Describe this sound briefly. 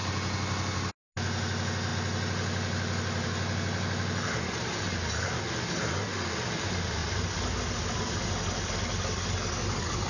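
Chevrolet V8 engine in a Toyota FJ40 Land Cruiser running at idle.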